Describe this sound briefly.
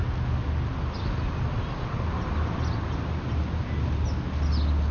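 Outdoor street ambience: a steady low rumble of traffic.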